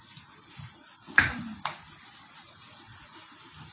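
Two sharp knocks about half a second apart, the first much louder, over a steady hiss.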